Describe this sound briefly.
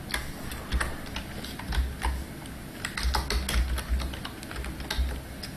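Typing on a computer keyboard: irregular bursts of keystrokes separated by short pauses, with low thumps under the clusters.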